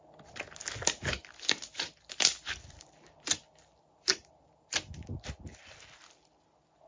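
Hands pressing and squeezing a thick slime, giving a run of sharp pops and clicks for a few seconds as air pockets in it burst, then a softer squelching stretch before it goes quiet.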